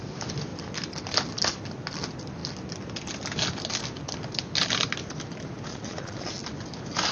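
Packaging crinkling and crackling in irregular bursts as a trading-card box is opened and handled, going quieter past the middle, with a few more crinkles near the end.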